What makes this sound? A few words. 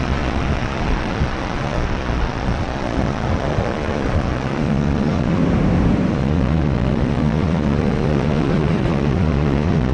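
waterfall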